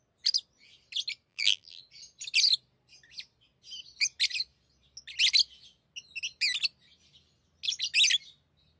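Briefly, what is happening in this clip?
Pet lovebirds chirping.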